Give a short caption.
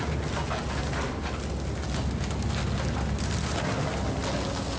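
New Holland compact track loader's diesel engine running under load while its 60-inch IronCraft disc mulcher grinds through brush and small trees, with dense crackling and splintering of wood.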